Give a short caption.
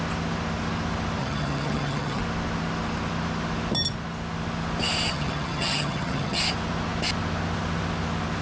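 Steady low mechanical hum of a running engine.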